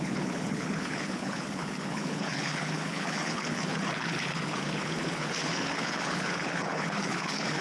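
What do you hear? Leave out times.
Jeep Cherokee Trailhawk driving through a flooded mud hole.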